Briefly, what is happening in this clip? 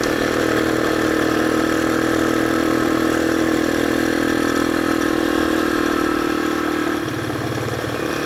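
Modified Honda C70 motorcycle engine running under way, its note rising and falling with the throttle.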